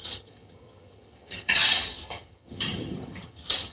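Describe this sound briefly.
Metal forks and spoons clinking and scraping on ceramic dinner plates during eating, in scattered short strikes.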